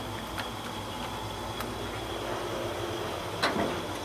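Hitachi traction elevator car (1977, modernized mid-1990s) heard from inside: a steady low rumble and hum with a few faint clicks. Near the end there is a sharper click and the low rumble drops away.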